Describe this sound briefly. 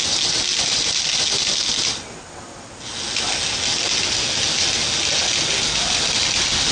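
K'nex toy motor running with its plastic gears rattling, driving the crane.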